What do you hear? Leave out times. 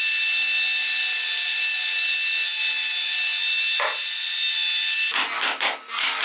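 Handheld rotary tool with a fine bit drilling dots into a carved wooden wheel.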